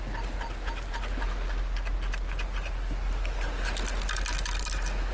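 Perforated metal sand scoop being shaken to sift dry beach sand, giving a run of rattles and metallic clinks from about three and a half seconds in as stones and the recovered coin knock against the mesh.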